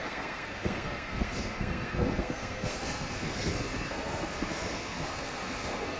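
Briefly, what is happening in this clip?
ICE high-speed electric train running through a station.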